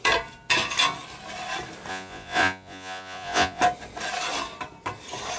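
Perforated metal cover of a switch-mode bench DC power supply being fitted back over the chassis: scraping and rubbing as it slides on, with several sharp knocks, the loudest a little under two and a half seconds in.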